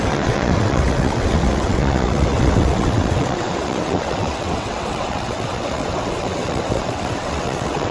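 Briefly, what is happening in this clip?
Stream water rushing over rocks in a small cascade into a pool: a steady, loud rush with wind buffeting the microphone.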